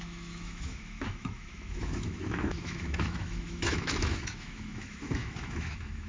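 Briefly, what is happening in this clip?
Dennis Elite 6 bin lorry's engine running steadily as its Terberg OmniDEL lift raises, tips and lowers pairs of plastic wheelie bins, with repeated sharp bangs and clatters as the bins knock against the lift.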